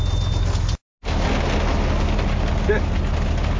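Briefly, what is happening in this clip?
Heavy rain and hail drumming on the truck cab in a downpour, a dense hiss full of small rapid impacts over a steady low drone.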